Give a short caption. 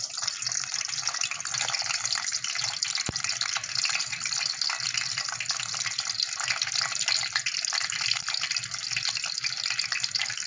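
Vegetable spring rolls frying in hot oil in a metal pot, a steady dense sizzle and crackle.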